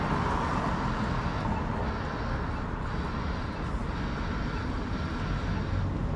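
City street traffic noise at an intersection: a steady mix of car engines and tyres, with a low engine rumble growing stronger near the end.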